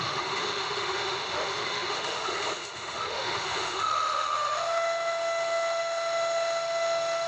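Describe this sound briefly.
Small wood lathe running while a hand-held tool cuts a thin spindle, a steady mechanical noise with the rasp of the cut.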